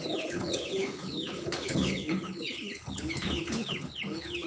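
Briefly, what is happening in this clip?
Pigeons cooing, with constant high, rapid chirping from many other birds.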